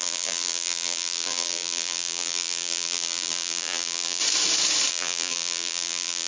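Sliced carrots and onions sizzling in olive oil in a pot, stirred with a wooden spoon that gives occasional light knocks against the pot.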